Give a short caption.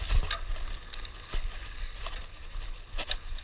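Mountain bike rolling down a rough dirt singletrack, the bike clattering and knocking over bumps, with wind rumbling on the microphone.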